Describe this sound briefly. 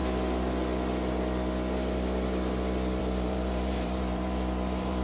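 Home-built cotton candy machine running: its electric motor spinning the gas-heated teflon-and-brass head with a steady, even hum.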